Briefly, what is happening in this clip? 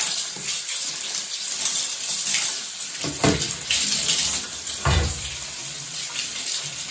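Bathtub tap running water.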